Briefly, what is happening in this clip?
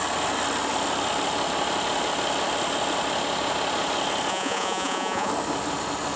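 Mercedes-Benz OM471 inline-six diesel power unit running steadily.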